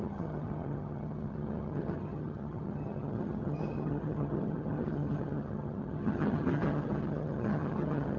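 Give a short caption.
Singapore MRT metro train running at speed, heard from inside the carriage: a steady rumble of wheels on rail.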